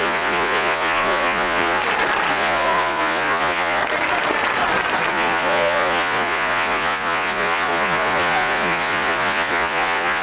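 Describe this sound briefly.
Sustained applause from a chamber full of Members of Parliament: dense, steady clapping with a few voices mixed in.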